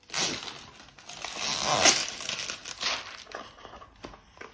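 Plastic packaging of a Barbie Color Reveal tube crinkling and rustling as it is handled and unwrapped, in irregular bursts that are loudest about two seconds in and fade to softer rustles near the end.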